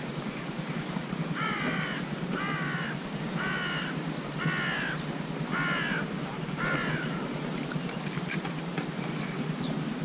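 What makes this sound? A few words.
crow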